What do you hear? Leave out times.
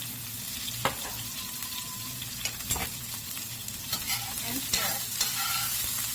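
Diced zucchini sizzling in hot avocado oil in a cast-iron skillet.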